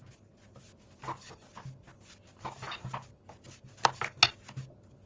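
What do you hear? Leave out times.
A long thin wooden rolling pin (oklava) rolling over yeast dough on a wooden tabletop, rolling it out thin: stretches of soft rolling rustle broken by many sharp wooden clicks and knocks.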